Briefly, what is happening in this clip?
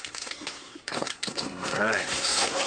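Plastic postal wrapping crinkling and tearing as it is pulled off a package by hand, with many sharp crackles.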